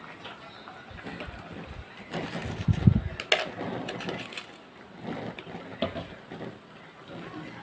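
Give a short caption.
A metal spoon scraping and tapping in plastic cups as salt and seasoning are scooped into a cooking pot.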